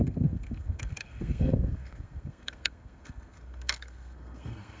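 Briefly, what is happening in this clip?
Scattered light metal clicks and clinks of small parts and tools being handled on an outboard motor's powerhead, over an uneven low rumble.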